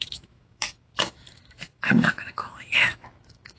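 A woman speaking quietly, partly in a whisper, in short broken phrases, the voice fuller and louder in the second half.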